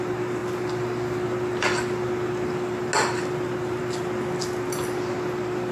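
Metal spoon and fork clinking against a plate twice, about a second apart, the second clink louder, with a few fainter taps and small eating sounds between. A steady low hum runs underneath.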